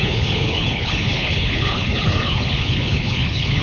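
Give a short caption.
Many birds chirping and calling at once in a dense, unbroken chatter, with a steady low rumble underneath.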